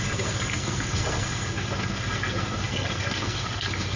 Viraksaare, Estonia - evening sounds around summerhouses
birds, voices, door slams, tin roof snaps, bushcrickets
Järva County, Estonia, 10 July 2010, 21:19